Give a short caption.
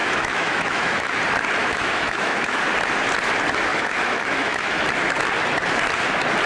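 Audience applauding: dense, steady clapping that goes on without a break.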